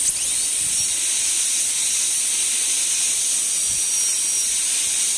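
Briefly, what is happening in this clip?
Air-turbine high-speed dental handpiece running with its bur cutting the labial surface of a typodont central incisor. It gives a steady high-pitched whine over a loud hiss of air.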